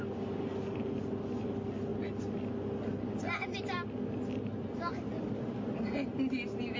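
Steady road and engine drone inside a moving car's cabin, with a constant low hum. Short bits of voices come through about halfway and again near the end.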